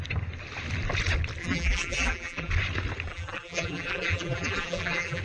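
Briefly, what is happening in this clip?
Whitewater rushing and splashing over the nose of a surfboard as the surfer paddles through broken waves.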